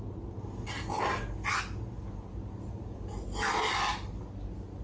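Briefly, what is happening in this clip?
A metal spoon scraping through cooked lemon rice against the sides of a nonstick pan as it is mixed: a handful of short scrapes.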